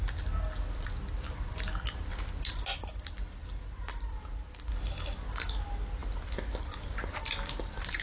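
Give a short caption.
Close-miked mouth sounds of eating and drinking: chewing, lip smacks and wet clicks scattered throughout.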